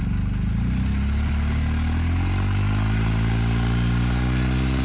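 BMW R 1250 GS boxer-twin engine being revved through a Jekill and Hyde Nomad exhaust: the revs climb smoothly from idle for about three seconds, then are held high.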